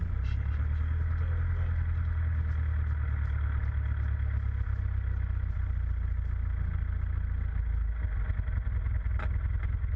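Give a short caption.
Interstate S-1A Cadet light aircraft's piston engine and propeller running steadily, heard from the cockpit.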